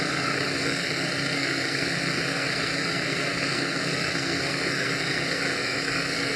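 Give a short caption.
John Deere S670i combine harvester running steadily while harvesting rice: engine and threshing machinery with several steady tones.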